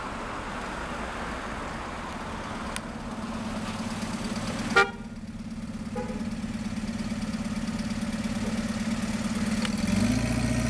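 Vehicle engines running on a street, with one short, loud car horn toot about four and a half seconds in. Near the end an approaching car's engine grows louder.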